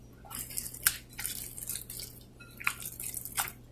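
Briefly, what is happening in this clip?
A hand rubbing a spice paste marinade into raw fish pieces in a glass bowl: faint wet squishing and rubbing in several short bursts.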